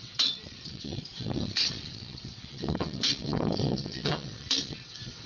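Hand hammer striking a steel chisel held against a precast concrete pile: four sharp metallic blows, about a second and a half apart, chipping away the concrete to cut through the pile. Duller knocks come between the blows.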